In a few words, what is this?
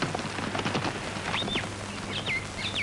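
bird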